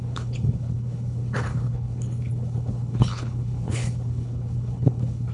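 A cockatoo beaking and biting at a metal spoon of nut butter: a scatter of short scratchy, clicking noises with a couple of light knocks, over a steady low hum.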